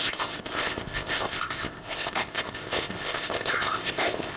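Gritty scraping and crunching in irregular strokes, as dry concrete mix is worked into the hole around a steel gate post.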